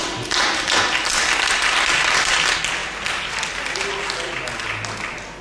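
Applause from part of a council chamber: a crowd of hand claps that starts right after a speech ends, is strongest for the first few seconds, then thins out and dies away.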